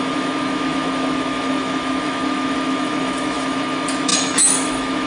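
Steady whirring hum with a constant tone from the cooling fan of a portable induction burner heating a simmering pan of sauce. About four seconds in come two short clinks, the second briefly ringing.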